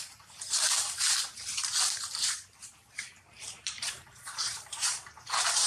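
Irregular crunching, chewing noises from a monkey, short and close, a few every second, with no calls or crying.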